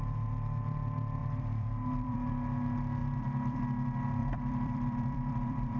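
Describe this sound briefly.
Motorboat engine running steadily at towing speed.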